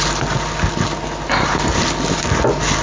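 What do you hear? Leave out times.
Soft rustling and small clicks of a sheer organza pouch being opened and a deck of oracle cards slid out and handled.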